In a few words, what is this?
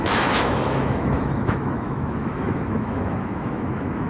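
traffic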